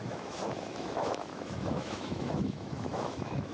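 Wind buffeting the microphone, with irregular crunching footsteps on packed snow as the camera-holder walks.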